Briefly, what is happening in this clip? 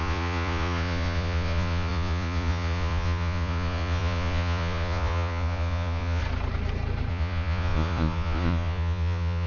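An engine idling steadily.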